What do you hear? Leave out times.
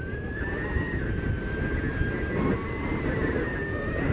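Wind buffeting the action camera's microphone in paraglider flight: a steady low rush.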